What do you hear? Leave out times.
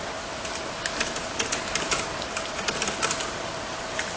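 Typing on an Apple MacBook's laptop keyboard: quick runs of light key clicks.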